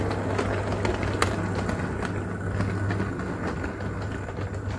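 HO scale model train, an Amtrak diesel locomotive with Superliner cars, running along the track. There is a steady hum and many small clicks as the wheels pass rail joints and points.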